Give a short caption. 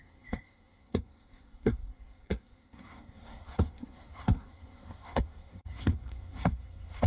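Steady chopping.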